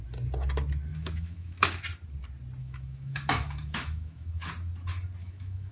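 Mother cat purring, a low steady hum that swells and eases with her breathing as her kittens nurse, with scattered soft clicks and taps over it.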